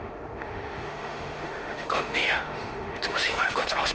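A man whispering a few words close to the microphone, once about two seconds in and again near the end, over a quiet background.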